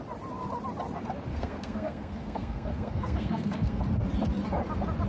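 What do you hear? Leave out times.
Backyard chickens clucking softly now and then.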